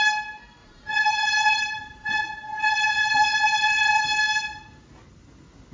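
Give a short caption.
R32 subway train's horn sounding three blasts.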